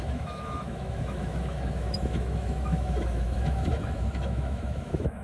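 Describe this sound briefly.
Bulldozer's diesel engine running steadily under load.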